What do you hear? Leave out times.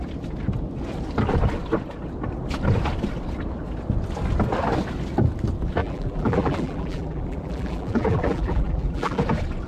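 Handling noise from picking fish out of a nylon trammel net in a woven bamboo basket boat: irregular rustles, taps and knocks over a steady low rumble.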